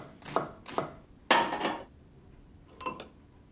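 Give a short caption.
Kitchen knife slicing garlic cloves on a wooden cutting board.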